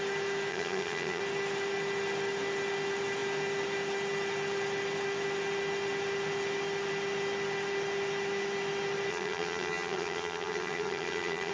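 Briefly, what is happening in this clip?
Metal-turning lathe running at a steady speed, giving a constant mechanical hum with a steady whine.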